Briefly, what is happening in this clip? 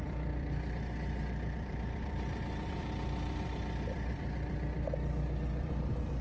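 An engine idling steadily.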